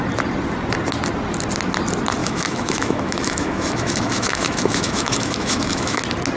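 Foil seasoning sachet crinkling in short, irregular crackles as flavour powder is shaken out over a dry instant-noodle block.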